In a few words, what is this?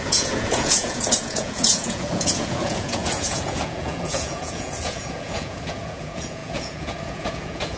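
steam locomotive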